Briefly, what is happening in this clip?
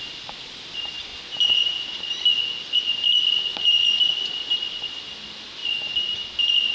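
Chorus of bell miners (Australian bellbirds): many overlapping high, bell-like 'tink' notes on nearly one pitch, repeated without pause.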